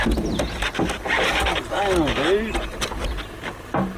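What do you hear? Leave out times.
Low, indistinct voices mixed with scattered knocks and clicks of fishing gear and a cooler being handled in a small boat.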